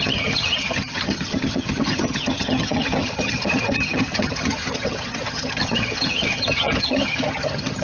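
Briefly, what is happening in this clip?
A row of goat kids sucking at a rack of bottle nipples: a dense, steady patter of small wet smacks and slurps.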